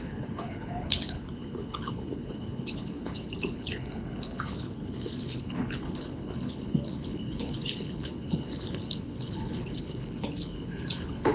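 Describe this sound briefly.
Close-miked eating sounds, faint: scattered wet clicks and smacks of mouth and chewing, with fingers squishing pulao on a plate, over a steady low hiss.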